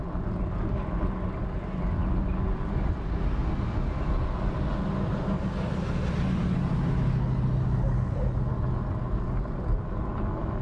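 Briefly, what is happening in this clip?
Steady wind noise buffeting an action camera's microphone while cycling, mixed with road noise.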